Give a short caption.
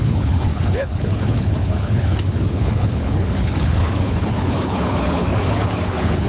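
A column of motorcycles, mostly Harley-Davidson V-twins, running at low speed in a steady deep rumble.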